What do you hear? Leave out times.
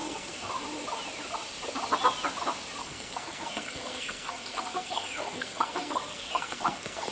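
Chickens clucking throughout.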